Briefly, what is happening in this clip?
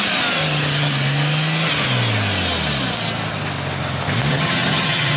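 Off-road vehicle's engine revving hard and dropping back, over and over, about a dozen rises and falls in pitch.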